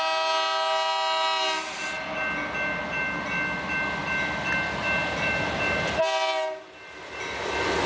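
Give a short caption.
GE C44-9W locomotive's multi-chime air horn sounding for a grade crossing: a long blast, a short one.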